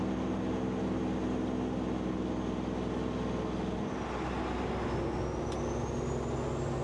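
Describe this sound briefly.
A Peterbilt 389 glider's diesel engine pulls steadily at highway cruise, with road and tyre noise, through a tunnel and out of it.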